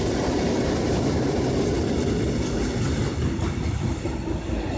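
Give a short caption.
Two DB Schenker Class 6400 diesel-electric locomotives run past at speed hauling a long steel train.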